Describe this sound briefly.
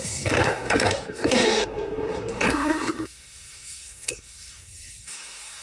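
Household cleaning noises from a string of short clips: taps, knocks and thuds, with wiping and scrubbing between them.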